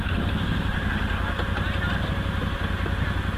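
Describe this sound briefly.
Arctic Cat Wildcat side-by-side's engine running steadily at low speed, with an even low pulsing, heard from the driver's seat.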